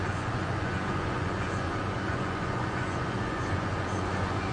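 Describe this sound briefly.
Steady engine and road noise of a car heard from inside its cabin while it drives along, an even low drone with no change in speed.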